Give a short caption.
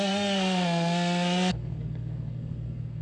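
A felled tree cracking and splintering as its hinge tears and the trunk goes over.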